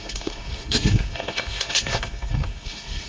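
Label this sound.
gunshot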